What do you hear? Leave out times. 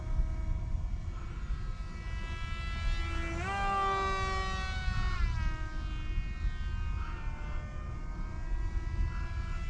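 Small electric RC foam plane's motor and propeller whining in flight.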